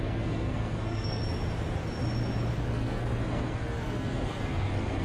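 City street traffic noise with a steady low engine rumble from nearby motor vehicles.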